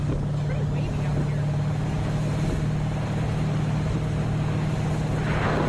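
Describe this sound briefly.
Towing speedboat's engine running with a steady drone, under heavy wind buffeting on the microphone and rushing water from the wake.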